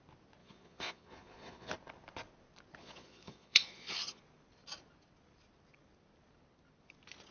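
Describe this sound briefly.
Knife cutting through a thin wooden fruit-crate board: irregular short scratching and cracking strokes.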